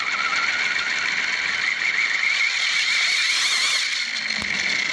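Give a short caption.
RC desert buggy's motor and drivetrain whining at speed, heard from a camera on the buggy.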